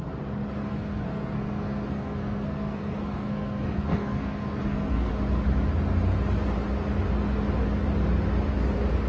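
MTR M-train electric multiple unit pulling away from a station, heard from inside the car: a steady hum sets in, then the low rumble of the train grows louder as it gathers speed.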